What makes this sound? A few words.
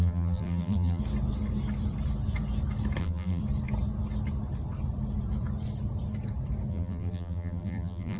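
cat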